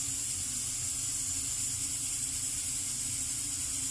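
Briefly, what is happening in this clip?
Aluminium pressure cooker on a gas burner hissing steadily as steam escapes through its valve: the cooker is up to pressure.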